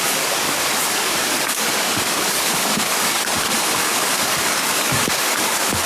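Steady rush of a shallow stream running over rocks, with irregular footsteps knocking on the wooden planks of a footbridge, more frequent in the second half.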